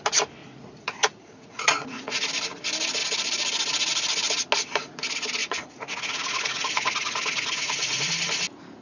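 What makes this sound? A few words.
wood rasping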